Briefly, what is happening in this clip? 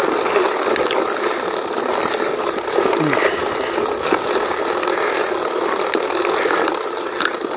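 Mountain bike climbing slowly on a dirt and rock trail, heard through a Garmin VIRB Elite action camera mounted on the bike: a steady noise of tyres on the trail and the moving bike, with frequent sharp clicks and knocks throughout.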